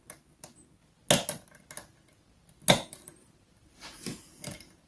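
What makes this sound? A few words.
lock pick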